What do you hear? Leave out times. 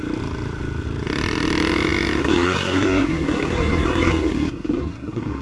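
Dirt bike engine running and rising and falling with the throttle, close up from the rider's own bike, with clatter from riding over a rough dirt track.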